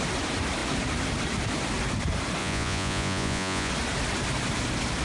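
Steady hiss and rush of hurricane wind and wind-driven heavy rain, with a short low thump about two seconds in.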